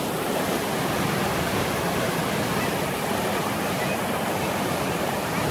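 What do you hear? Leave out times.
Small waterfall pouring off a sandstone ledge into a shallow creek: a steady rush of falling water.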